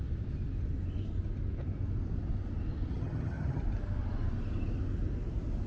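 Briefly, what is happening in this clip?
City street ambience: a steady low rumble of road traffic.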